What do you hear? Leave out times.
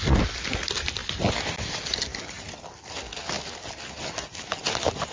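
Crackling and rustling of dry grass stems close to the microphone.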